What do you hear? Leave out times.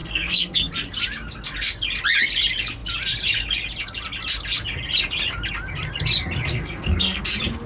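Cockatiel chick's rapid, rhythmic begging chirps as its father feeds it beak-to-beak, a continuous stream of short high calls with a few louder ones.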